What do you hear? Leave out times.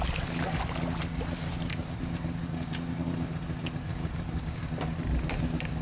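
A boat's engine runs steadily nearby.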